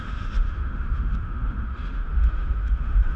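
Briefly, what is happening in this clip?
Wind rushing over a moving action-camera microphone as it travels with short track speed skaters around the rink, with a steady hum underneath and faint scrapes of skate blades on the ice now and then.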